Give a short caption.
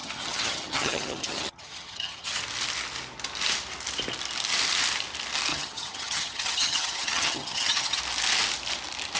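Continuous handling noise from turbo hardware being test-fitted: rustling and scraping with frequent small knocks and clinks of metal parts, such as wastegates and V-band clamps, set against the manifold.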